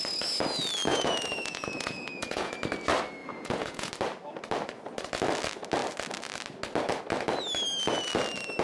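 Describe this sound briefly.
Fireworks going off in quick succession.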